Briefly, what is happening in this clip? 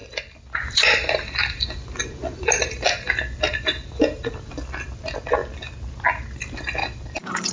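Close-miked eating sounds: a wrap of perilla leaf and pickled radish being put together by hand with saucy spicy stir-fried webfoot octopus, with many small wet clicks and light clinks against the dishes.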